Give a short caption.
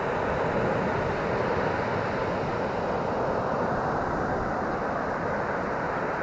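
Atlantic Ocean surf breaking and washing up a sandy beach.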